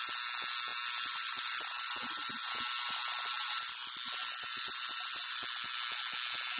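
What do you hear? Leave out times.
Electric tattoo machine buzzing steadily as it inks a tattoo into skin.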